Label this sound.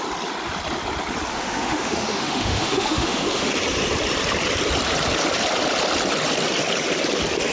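creek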